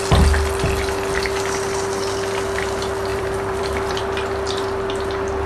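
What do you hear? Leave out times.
Chicken fillet deep-frying in hot oil in a pan, sizzling with fine crackles throughout.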